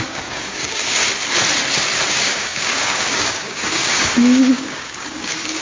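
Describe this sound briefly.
Wrapping paper rustling and crinkling as a present is unwrapped.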